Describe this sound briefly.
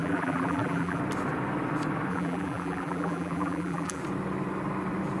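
Helicopter droning steadily, with a low steady tone, slowly fading as it moves away.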